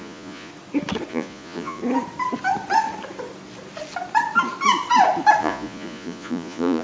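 Australian Terrier puppy at four weeks old giving short, high yips and whines in play, in two clusters about two and a half seconds in and again around four and a half to five and a half seconds in, with a few light clicks between them.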